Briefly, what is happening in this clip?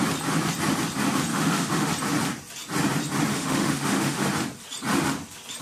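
Sparkler-stick coating machine running.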